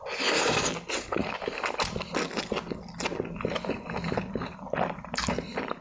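Close-miked eating of spaghetti: a slurp as the strands are sucked in, then wet chewing with many small clicks and smacks of the mouth.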